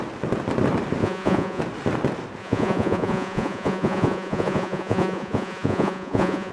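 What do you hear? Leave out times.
Daytime fireworks display: a dense, continuous crackle of firecracker reports and small aerial shells bursting overhead.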